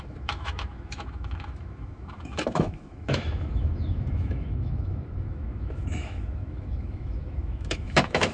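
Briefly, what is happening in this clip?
Small clicks, snips and taps of hand tools and wire being worked, as strands of 10-gauge cable are trimmed and screwed into a solar charge controller's terminals.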